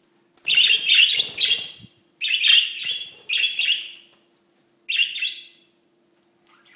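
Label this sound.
budgerigar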